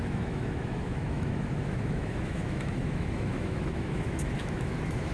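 Steady low rumble of traffic, with wind buffeting the microphone. A few faint high ticks come about four to five seconds in.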